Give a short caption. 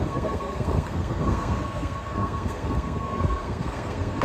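Metal utensils clattering on stainless steel trays.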